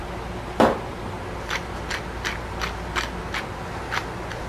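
A single knock about half a second in, then a hand-twisted pepper mill grinding pepper onto raw steaks: short crunching clicks in a steady rhythm, about three a second.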